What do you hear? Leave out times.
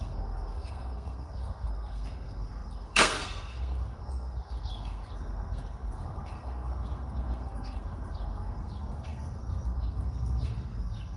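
Small birds chirping in short, repeated calls over a low rumble of background noise.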